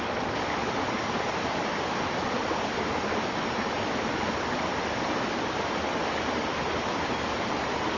種瓜坑, 桃米里Puli Township - Streams and birds sound
Streams and birds sound, Upstream region of streams
Zoom H2n MS+XY
Puli Township, Nantou County, Taiwan